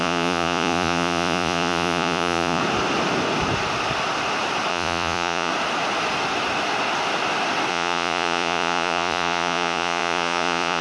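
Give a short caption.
River water pouring over a low weir and churning into white water below it: a steady, even rushing.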